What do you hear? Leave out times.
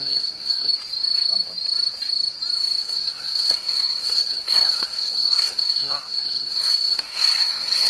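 Insects chirping steadily in a rapid, pulsed high-pitched trill, with occasional faint clicks and rustles.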